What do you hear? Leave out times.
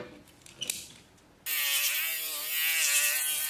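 A few sharp ratchet clicks as a ratchet strap is cinched tight.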